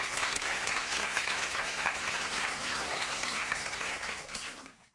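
Audience applauding. The applause starts right away and is cut off abruptly near the end.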